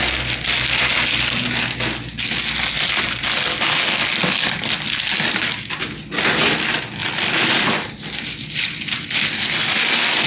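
Plastic packaging crinkling and rustling in uneven bursts as it is handled and pulled away from statue parts; it stops shortly before the end.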